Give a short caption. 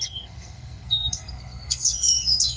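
Several small birds singing and chirping together, many short, quick, falling notes overlapping without a break.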